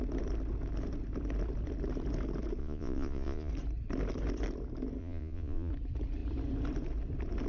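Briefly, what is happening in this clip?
Wind rushing over the microphone of a bike-mounted action camera on a downhill mountain bike at speed. The bike rattles and clatters continuously as its tyres run over rough dirt, with many small knocks from the bumps.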